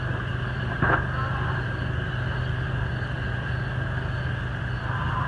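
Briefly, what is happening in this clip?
Cattle barn ambience: a steady low hum and background noise as steers feed on hay.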